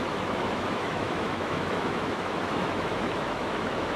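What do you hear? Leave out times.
A rocky mountain creek rushing steadily through shallow riffles, heard close to the water.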